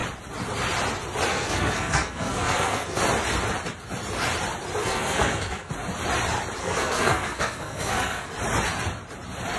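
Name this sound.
wind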